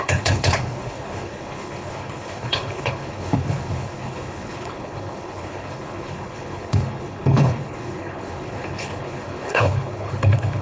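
A slotted spatula knocking against a non-stick cooking pot as koftas are handled in thick masala: scattered sharp clatters in small groups, the loudest about seven and a half seconds in.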